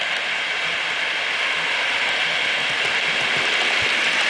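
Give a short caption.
HO-scale model freight train of container wagons rolling along the track: a steady rattling hiss of small metal wheels on the rails.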